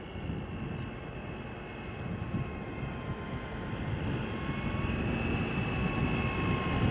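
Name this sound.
truck engine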